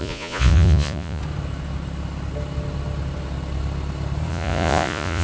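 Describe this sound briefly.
BMW X1 sDrive28i's 2-litre twin-scroll turbocharged inline-four revved in park.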